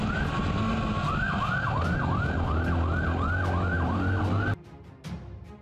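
Police motorcycle siren sounding over the bike's engine hum: first a held tone, then a fast yelp sweeping up and down about three times a second. About two-thirds of the way through it cuts off suddenly, leaving quieter knocks and rustling.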